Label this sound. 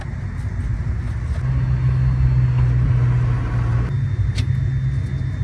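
traffic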